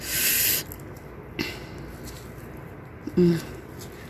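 A short hiss lasting about half a second, then faint rustling of sphagnum moss and roots being handled on a phalaenopsis orchid's root ball, and a brief hummed 'mm' near the end.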